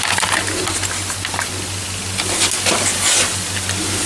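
Scattered light clicks and taps of a handheld camera being handled as its holder walks, over a steady low hum, with a brief rustle about three and a half seconds in.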